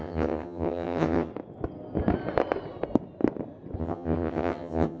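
Starmine fireworks display: shells bursting in rapid, irregular succession, several sharp bangs a second with crackle between them.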